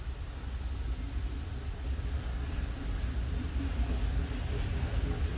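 Steady low rumble of a train running along the track, heard from the rear observation car.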